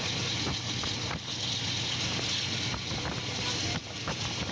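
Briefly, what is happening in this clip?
Passenger train running at speed, heard from an open coach doorway: a steady rumble of wheels on the track with rushing air, a constant low drone, and light clicks from the rails.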